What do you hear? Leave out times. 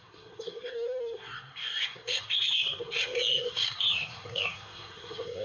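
Caged songbird calling with quick runs of short rising chirps and bursts of higher twittering; its keeper says its voice is still hoarse this morning.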